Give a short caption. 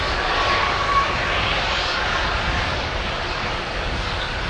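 Boeing 767 jet airliner engines at takeoff power on the runway.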